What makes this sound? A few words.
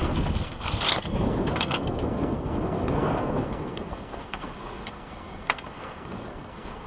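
wind and water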